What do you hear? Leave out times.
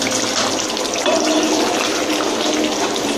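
Wooden spatula stirring a thick, wet potato curry in a metal pan, with squelching liquid sounds and a few sharp knocks and scrapes of the spatula against the pan.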